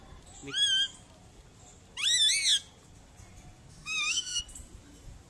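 Indian ringneck parakeet giving three short, high calls with wavering pitch, each about half a second long and spaced about a second and a half apart.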